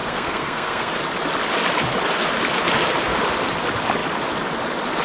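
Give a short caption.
Sea swell washing against shoreline rocks, a steady hiss of surf.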